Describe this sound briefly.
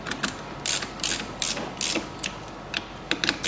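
Hand ratchet clicking in quick runs with short pauses as the screws of the fuel filter housing lid are tightened.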